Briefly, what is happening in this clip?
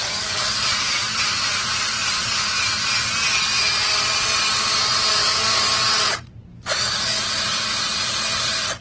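Cordless drill spinning a wire wheel brush against concrete pavers, scrubbing stains off the surface.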